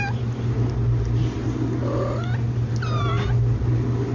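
Young kittens meowing: three high-pitched mews, at the start, about two seconds in and about three seconds in, the last sliding down in pitch. A steady low hum runs underneath.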